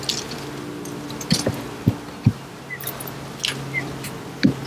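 Beehive top cover being handled and set down on the wooden hive boxes: a few scattered knocks and taps, the sharpest one near the end.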